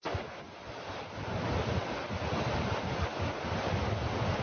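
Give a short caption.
A large, powerful waterfall: a dense, steady rush of falling water with a heavy low rumble underneath.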